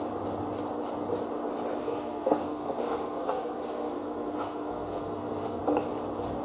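Panch phoron seeds and dried red chillies spluttering in hot mustard oil: a faint crackle of many small pops. A wooden spatula scrapes the pan and knocks against it a couple of times.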